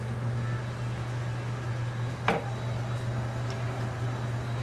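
Steady low hum of kitchen equipment, with a single sharp metallic clink about halfway through as a metal tool strikes the waffle-ball iron's plate.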